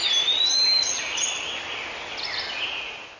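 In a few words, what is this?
bird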